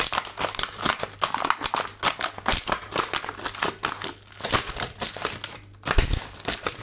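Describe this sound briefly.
Clear plastic quail egg trays crackling and crunching as they are crushed under steel stiletto heels.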